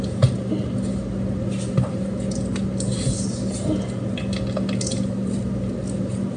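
Soft squishing of a crumbly mixture being scooped from a metal bowl and rolled into balls between bare hands, with a couple of small knocks against the bowl, over a steady low hum.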